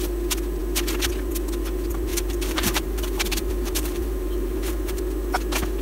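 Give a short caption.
Siglent SDS804X HD oscilloscope running its self-calibration: a faint steady hum with scattered faint clicks at irregular intervals.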